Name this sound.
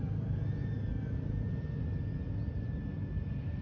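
drone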